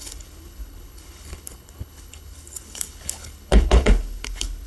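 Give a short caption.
Soft plastic rustling as a trading card is slid into a clear penny sleeve and a rigid top loader.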